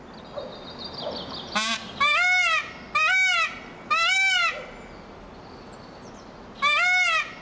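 Peacock calling: loud, wailing honks, each about half a second long and rising then falling in pitch. There is a run of three about one and a half seconds in and another three from about six and a half seconds in.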